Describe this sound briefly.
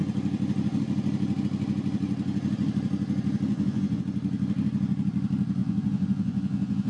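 Honda VFR800 VTEC's V4 engine idling through an aftermarket G.P.R. GPE stainless exhaust with the dB killer removed.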